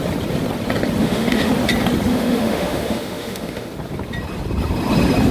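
Tropical-storm wind from Hurricane Florence gusting hard across the microphone, a deep rumbling rush that eases briefly midway and swells again near the end.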